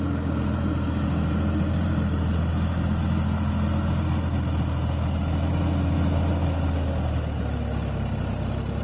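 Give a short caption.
Sonalika DI-50 RX Supreme tractor's diesel engine running steadily while driving a rotary tiller through the soil.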